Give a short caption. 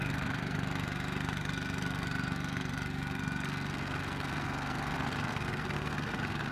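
Single-cylinder diesel engines of several Kubota ZT155 two-wheel walking tractors running steadily as they pull loaded trailers.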